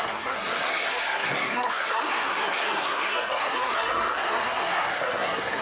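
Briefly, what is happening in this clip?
Live basketball game in a large gymnasium: a ball bouncing on the hardwood court amid the voices of players and spectators.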